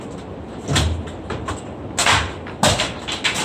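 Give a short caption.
Construction work on wooden roof framing: irregular sharp knocks and bangs of timber being struck or handled.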